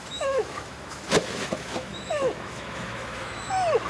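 Dog whining in several short cries, each falling in pitch, with a sharp click a little over a second in.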